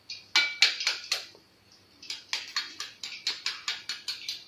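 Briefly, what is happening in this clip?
A raw egg knocked against the edge of a metal spatula to crack its shell.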